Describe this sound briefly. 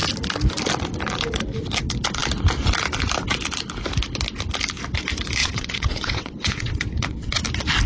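Foil Pokémon booster-pack wrappers crinkling and being torn open by hand, in irregular bursts with short pauses.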